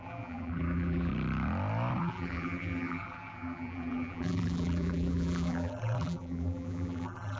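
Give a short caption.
Harley-Davidson V-twin motorcycle engine revved repeatedly, its pitch rising and falling with each blip of the throttle.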